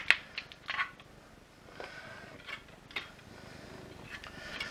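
Hard plastic housing parts of a cordless vacuum floor head clicking, knocking and creaking as they are handled and pulled apart. A quick cluster of sharp clicks comes in the first second, then scattered knocks.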